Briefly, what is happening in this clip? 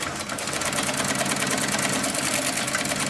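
Pfaff 335-type cylinder-bed, unison-feed (walking-foot) industrial sewing machine stitching, with a rapid even run of needle strokes.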